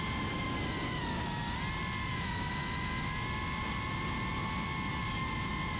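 FPV quadcopter's brushless motors and propellers whining at a steady, high pitch that dips slightly with throttle changes, over a low rushing noise of wind.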